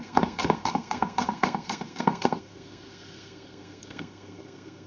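Chef's knife rapidly chopping garlic on a plastic cutting board: quick knocks, about six a second, stopping about two and a half seconds in.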